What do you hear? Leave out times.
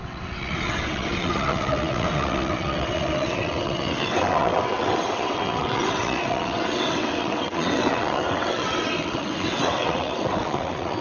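Double-stack intermodal freight train passing close by.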